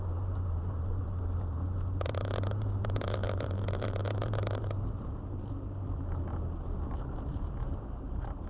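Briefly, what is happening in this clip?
Subaru Forester's engine heard from inside the car, repeatedly revving up and falling back as it is driven hard.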